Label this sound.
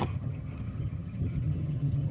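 pickup truck engine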